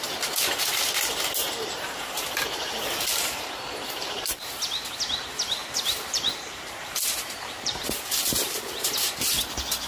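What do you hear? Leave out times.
Dry broom-grass stalks crackling and ticking irregularly as they are handled and bound with string into a hand broom.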